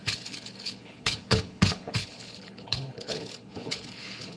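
Hands patting and slapping a raw ground-meat meatloaf on a foil-lined baking tray while shaping it: a run of irregular sharp slaps and pats, the loudest cluster between one and two seconds in.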